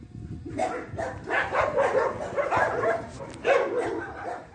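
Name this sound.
dog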